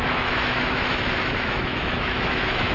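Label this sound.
jet ski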